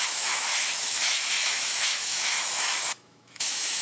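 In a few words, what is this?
airbrush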